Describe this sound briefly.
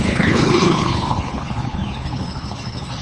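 Road ambience in a village.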